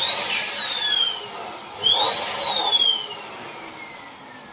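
Electric two-nozzle balloon inflator pump switched on in two short bursts about two seconds apart. Each time its motor whine rises quickly, then falls away as the motor spins down, the last spin-down trailing off slowly.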